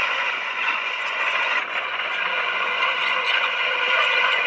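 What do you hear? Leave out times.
Crawler bulldozer working: the engine runs steadily under a continuous metallic clatter from the running gear.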